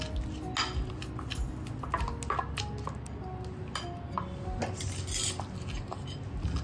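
Metal spoon stirring and scraping in a ceramic bowl, clinking irregularly against its sides as chocolate pieces are mixed with milk; the sharpest clinks come about a second and two and a half seconds in.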